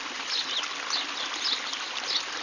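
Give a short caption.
Running water flowing steadily in a continuous rushing, trickling wash.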